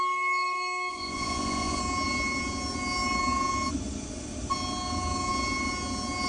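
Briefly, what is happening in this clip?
CNC end mill cutting aluminium.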